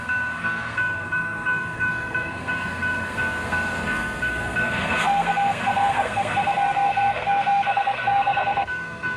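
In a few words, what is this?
crossing bell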